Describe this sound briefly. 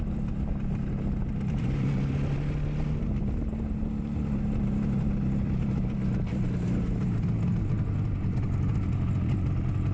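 Yamaha RD350's two-stroke parallel-twin engine running steadily as the motorcycle is ridden.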